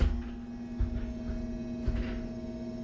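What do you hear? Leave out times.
MAN Lion's City G NG313 CNG articulated bus with a Voith automatic gearbox.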